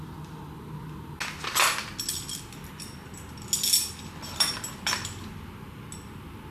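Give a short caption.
Dishes, cups and cutlery clinking and being set down: a scattered series of sharp clinks and knocks over a low background hum.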